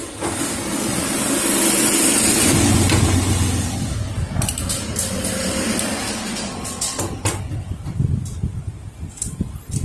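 An engine-like hum swells and fades over several seconds, loudest about two seconds in, likely a vehicle passing. Light clicks and knocks of the fuser web assembly's metal parts being handled come near the start and again near the end.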